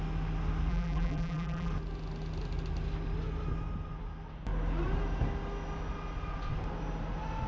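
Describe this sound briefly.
Heavy truck's diesel engine running at idle, with a few sharp metal knocks.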